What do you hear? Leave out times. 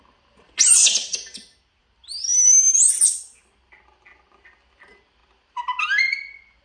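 Young pet macaque monkeys giving high, bird-like whistling calls.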